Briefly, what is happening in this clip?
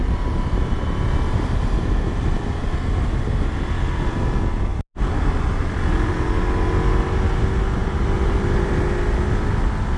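Ducati Multistrada V4S's V4 engine under hard riding: the engine note climbs and falls with throttle and steps at gear changes, over a heavy wind rush.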